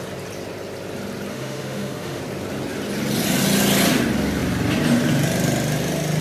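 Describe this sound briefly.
Aquarium filter pump humming steadily with a faint trickle of water.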